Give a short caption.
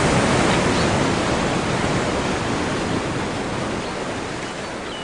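Outdoor tropical ambience: a steady rushing hiss with a small bird giving short, repeated chirps, the whole fading out gradually to silence.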